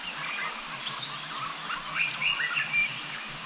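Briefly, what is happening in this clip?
Small birds calling around a bush waterhole.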